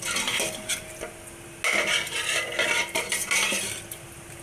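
A metal spoon stirring beef and stock in a metal pot: faint, irregular scraping and clinking against the pot, with a sharper clink near the end.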